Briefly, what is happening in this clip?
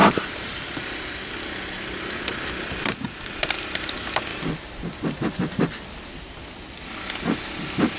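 Scattered clicks, taps and scrapes of a metal hive tool working on a wooden beehive.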